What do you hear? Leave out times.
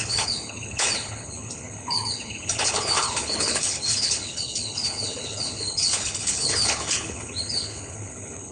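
Greater flameback woodpecker at a mirror: flurries of wing flapping and scattered sharp taps, two of them loud.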